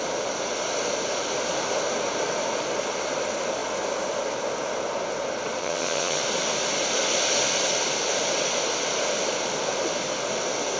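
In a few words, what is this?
storm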